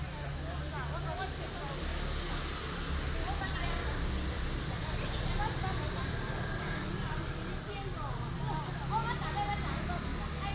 北鎮廟, Jincheng Township - In the square
In the square in front of the temple, Traffic Sound